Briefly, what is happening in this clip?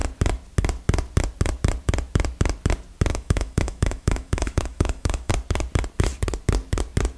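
Fingertips tapping fast on a small cardboard box held right against the microphone.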